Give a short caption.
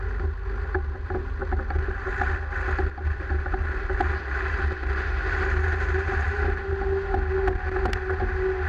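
Deutz-Fahr Agrosun tractor's diesel engine running steadily under way, picked up close to the exhaust stack on the bonnet.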